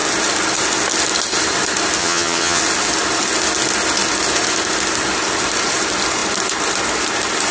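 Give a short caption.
Hot grilled salmon fillet sizzling on aluminium foil, a steady hiss with many small irregular crackles of spitting fat, over a steady low hum.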